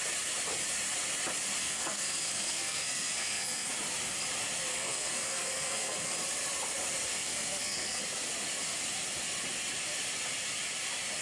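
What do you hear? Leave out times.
Train hauled by the Bulleid West Country class steam locomotive 34092 City of Wells running, heard from an open carriage window: a steady rushing hiss of wind, steam and rolling wheels.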